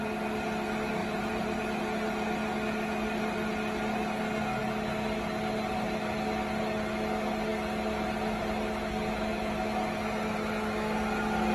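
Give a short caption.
Sharp 1340VS variable-speed metal lathe running without a workpiece, its spindle turning at about 580 rpm: a steady hum from the motor and gearing with several held tones.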